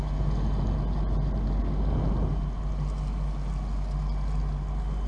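Motorboat engine running steadily at low speed, a constant low hum as the boat cruises slowly.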